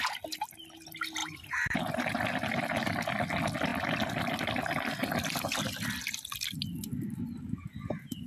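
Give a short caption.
Water splashing and pouring in uneven spells.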